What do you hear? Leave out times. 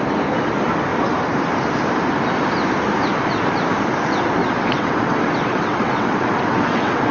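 Steady outdoor background noise.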